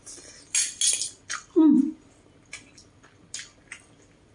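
A person eating a mouthful of rice and fish curry: chewing and smacking sounds in the first couple of seconds, a short voiced hum that falls in pitch about two seconds in, then a few faint clicks of a fork and spoon.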